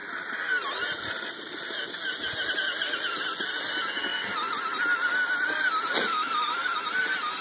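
Small electric drive motor and gearbox of a child's battery-powered ride-on quad whining as it drives, the pitch wavering up and down with the load. A short click about six seconds in.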